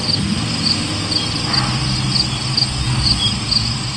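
A cricket chirping in a steady rhythm, about two chirps a second, over a steady low hum.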